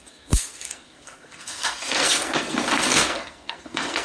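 Steel butterfly-handled Japanese scissors (kéo bướm) snapping shut once with a sharp metallic click about half a second in. Then a couple of seconds of rustling, clattering handling noise.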